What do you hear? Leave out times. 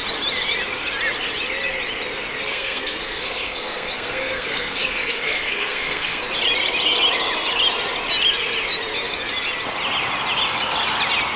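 Dawn chorus: many small birds singing and calling together.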